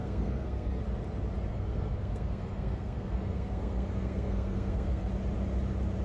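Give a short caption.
Semi-truck engine and road noise heard from inside the cab while driving at highway speed.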